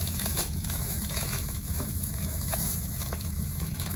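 Liquid from a packaged cow eye draining and splashing into a stainless-steel sink: a steady trickling hiss with a few faint taps from handling.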